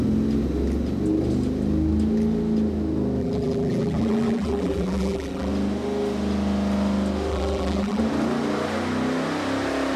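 Ford 7.3L Godzilla pushrod V8, running on headers, making a wide-open-throttle pull under load on an engine dyno. The note is loud and steady, turning harsher as the revs climb through the sweep toward the top of the pull.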